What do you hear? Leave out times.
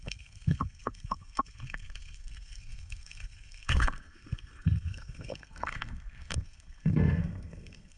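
Underwater sound picked up by a camera in its waterproof housing as a diver swims: a steady rush and rumble of moving water with scattered small clicks and crackles.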